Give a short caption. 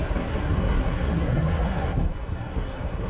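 Steady low rumble and hum inside a Boeing 737-800's cockpit as the jet taxis.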